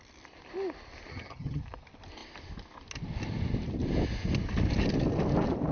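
Downhill mountain bike riding over rough dirt trail: tyres on dirt and gravel with the bike rattling and wind on the microphone, getting much louder from about three seconds in as the ride picks up speed. A short pitched sound comes about half a second in.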